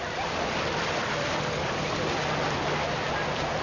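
Steady wash of surf and wind, swelling up over the first half-second, with a faint low hum underneath.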